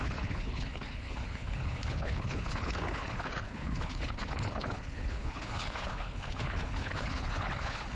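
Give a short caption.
Wind buffeting the microphone of a camera riding along on a mountain bike, with a steady low rumble and many quick knocks and rattles from the bike going over rough trail.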